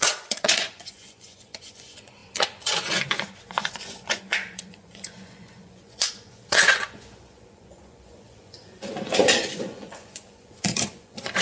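Plastic mascarpone tub being handled and opened: irregular sharp clicks and snaps of the plastic, with longer crinkling stretches about nine seconds in and near the end.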